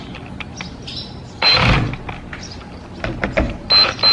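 Short bursts of ratchet clicking as the accumulator housing bolts on a 4L80E valve body are snugged down only to light contact: one burst about one and a half seconds in, then two or three quick ones near the end.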